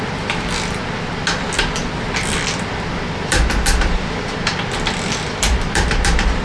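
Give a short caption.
Torque wrench and socket being worked on the cylinder head nuts of a Fiat 500 engine: irregular sharp clicks and metallic clinks, with a few dull thumps.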